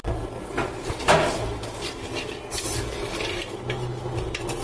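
Wooden spoon scraping and rubbing against the inside of a pot as it stirs, with a few light knocks.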